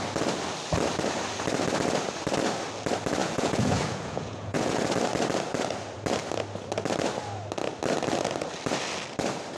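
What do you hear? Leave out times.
Many fireworks and firecrackers going off at once: a rapid, dense run of bangs and crackling from aerial shells bursting overhead and fireworks at ground level.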